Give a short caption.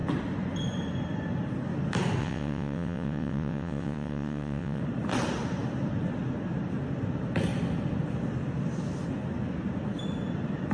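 Sharp slaps and stamps from a Changquan wushu routine: hands smacking the feet and body on kicks and strikes, and feet striking the hard floor, about half a dozen times with a short echo after each. A steady room hum runs underneath.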